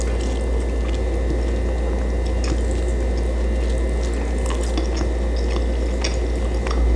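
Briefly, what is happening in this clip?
A person chewing a mouthful of fried fish and sautéed bitter gourd close to the microphone, with many small wet clicks and crunches, over a steady low hum.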